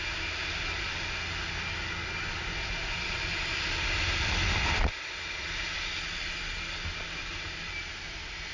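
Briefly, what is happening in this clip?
Steady aircraft engine and rushing wind noise inside a skydiving jump plane's cabin.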